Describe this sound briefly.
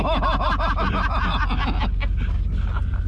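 Jeep Grand Cherokee engine running hard as the tires churn through mud.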